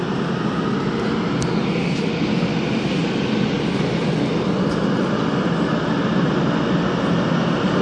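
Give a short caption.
Busan Metro Line 3 subway train accelerating away from a station into the tunnel, heard from inside the car. The traction motors whine in rising tones over steady wheel and rail rumble that grows a little louder.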